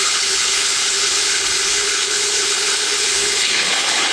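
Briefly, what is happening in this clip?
A rocket test stand's main propellant valve snaps open, and a tank pressurized to 400 psi blows its water out through the valve with a loud, steady rushing hiss.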